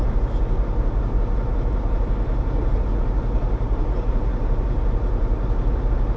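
Fishing boat's engine running with a steady, loud low drone.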